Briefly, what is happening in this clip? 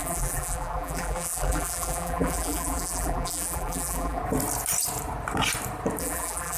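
Metal fork and spoon clicking and scraping in a paperboard takeout box while stirring saucy palabok noodles, with irregular wet, sticky mixing sounds. A faint steady hum runs underneath.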